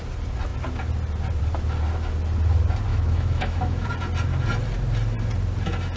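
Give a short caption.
Hands wrapping a fire-resistant, ceramic-coated bandage around the muffler pipe to seal a burnt-through hole: scattered soft clicks and crinkles over a low steady rumble.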